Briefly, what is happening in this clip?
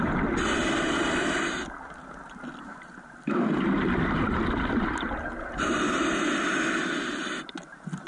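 Scuba diver breathing through a regulator underwater on air.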